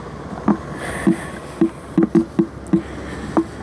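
Footsteps on gravel: a string of short, irregular crunching steps at about a walking pace, roughly two a second.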